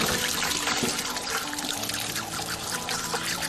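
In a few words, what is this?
running water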